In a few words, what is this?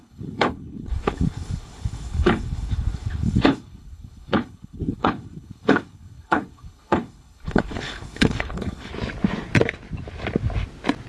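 chopping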